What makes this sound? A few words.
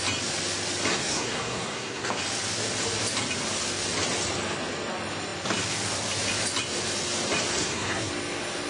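packaging machine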